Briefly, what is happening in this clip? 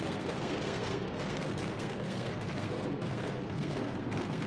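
Explosive demolition of a long concrete apartment block: a dense, continuous crackle of charges firing in quick succession over a deep rumble as the building collapses.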